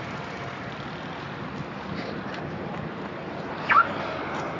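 Steady road traffic noise with wind buffeting the phone's microphone, and one short rising squeak about four seconds in.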